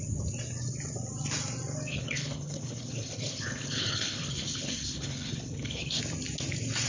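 Chicken pieces boiling in turmeric water in a pot over a wood fire: a steady low rumble of the boil under a steady hiss, with a few sharp crackles from the burning sticks, the loudest one late on.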